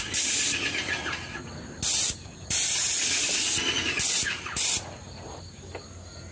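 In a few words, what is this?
paint sprayer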